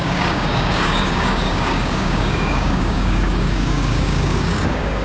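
Steady road traffic noise, with motor vehicle engines and tyres running close by.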